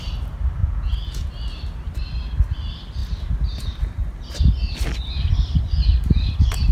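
Birds chirping in a quick, continuous run of short high notes, over a low rumble, with a few sharp clicks about four and a half and six and a half seconds in.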